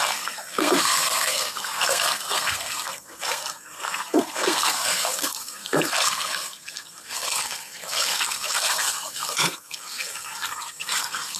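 Mutton sizzling in ghee in a frying pan while a wooden spatula stirs it, scraping through the meat with irregular knocks against the pan; the loudest knock comes about nine and a half seconds in.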